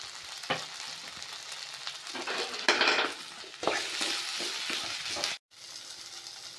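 Shallots, coconut pieces and dried red chillies sizzling in hot coconut oil in a steel kadai, with a spatula scraping and stirring turmeric powder through them in several strokes around the middle. The sound drops out for an instant near the end.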